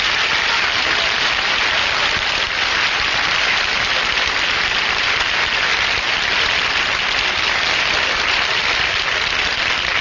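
Live studio audience applauding steadily.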